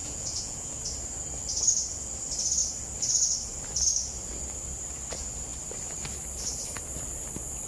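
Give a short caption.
Tropical forest insects shrilling in a steady high-pitched drone.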